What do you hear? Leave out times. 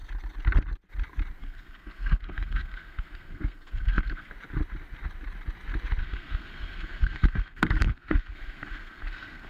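Mountain bike riding fast down a dirt forest trail, heard from a camera mounted on the rider or bike: steady tyre and trail noise with rumble and frequent jolting thumps and rattles over bumps.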